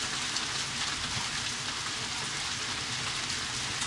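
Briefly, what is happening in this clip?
Hailstorm: heavy rain and hail pelting a garden, a steady loud hiss dotted with many sharp ticks of stones striking.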